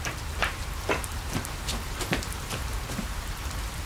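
Steady light rain pattering, with a few sharper single drips scattered through it.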